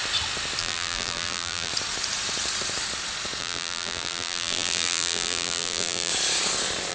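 Steady hiss of wind rushing over a microphone that has come loose while riding a motorcycle, swelling about four and a half to six and a half seconds in; the detached mic leaves the ride's sound muffled and unclear.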